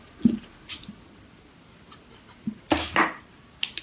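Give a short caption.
Light clicks and rustles of ribbon, needle and thread being handled while a petal is hand-stitched.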